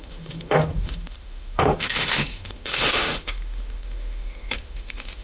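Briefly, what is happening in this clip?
Kitchen food-prep sounds.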